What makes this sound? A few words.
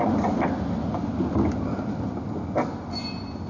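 clicks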